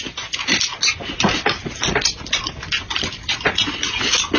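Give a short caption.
Close-miked eating sounds: two people chewing flatbread and smacking their lips in a quick, irregular stream, with chopsticks and spoons clicking against dishes.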